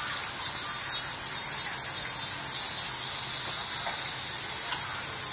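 Cicadas droning steadily in the summer trees, a continuous high-pitched hiss, with a faint low hum beneath.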